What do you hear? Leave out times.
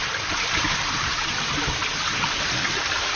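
Steady rush of running and falling water in a limestone cave, close to the microphone.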